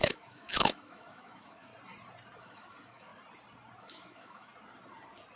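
Two short, loud knocks or rustles close to the microphone, about two-thirds of a second apart near the start, then steady quiet room tone.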